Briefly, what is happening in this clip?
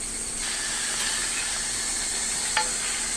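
Beef steaks sizzling steadily on a black steel griddle plate over a gas camp burner, with a few light clicks along the way.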